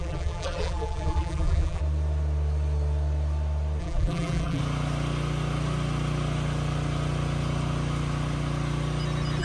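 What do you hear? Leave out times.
Engine of a compact articulated loader running steadily with a low hum, with a few light knocks.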